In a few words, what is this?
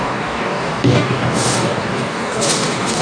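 craft stick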